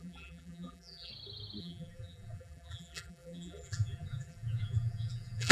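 Birds chirp and trill in the background. Near the end comes a sharp snap, followed by rustling, as an ear of sweet corn is broken off its stalk among the leaves.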